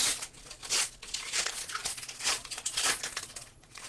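Foil trading-card pack being torn open and its wrapper crinkled in the hands, a run of sharp crackles, the loudest about one second and three seconds in.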